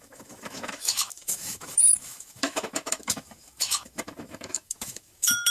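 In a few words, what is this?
TV cabinet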